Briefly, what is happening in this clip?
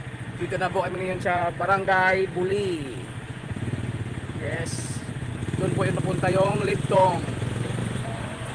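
Motorcycle engine idling steadily, with voices talking over it now and then.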